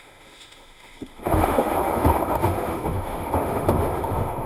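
Kayak hull grinding and scraping over a shell-and-gravel beach as it runs aground. It starts suddenly about one and a half seconds in and stays loud and rough.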